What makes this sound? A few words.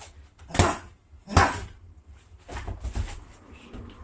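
strike impact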